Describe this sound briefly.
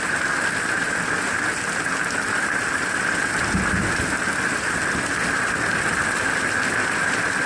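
Heavy rain mixed with hail pelting the ground and surfaces, a dense steady hiss of impacts.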